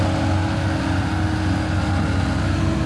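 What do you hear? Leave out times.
Diesel engine of a Cat knuckleboom log loader running under load as it works its boom, the engine note stepping up and down.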